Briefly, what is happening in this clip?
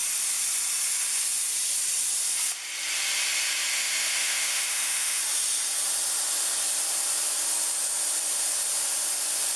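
Oxy-fuel cutting torch on a CNC cutting machine, its gas jet hissing steadily and loudly.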